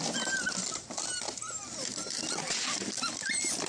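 Seven-week-old Belgian Malinois puppies whining and yipping in short high cries, more of them near the end, with a few sharp clicks and clatters of empty plastic bottles knocked about as they scramble through them.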